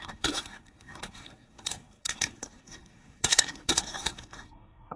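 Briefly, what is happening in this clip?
Irregular metallic clinks and taps of hand tools, a steel bar and wrench, on a mower blade spindle and pulley as its nut is worked tight, with several louder ringing clinks in clusters.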